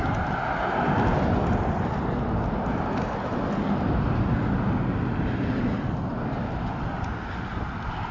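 Cars passing on an adjacent busy road, heard through a steady rush of heavy wind noise on the microphone of a moving bicycle.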